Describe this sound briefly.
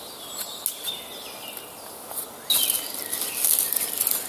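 Woodland birdsong of many short chirps, with about five sharp cracks of dry sticks being snapped and the rustle of twigs being handled and stacked into a fire lay.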